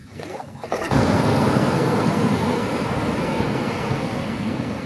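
Sea surf washing onto a sandy beach: a steady rushing of waves that starts suddenly about a second in and slowly eases.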